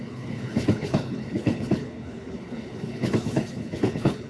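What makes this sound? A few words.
passenger train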